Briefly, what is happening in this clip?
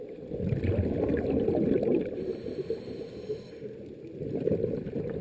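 Scuba diver's exhaled bubbles from a regulator, heard underwater.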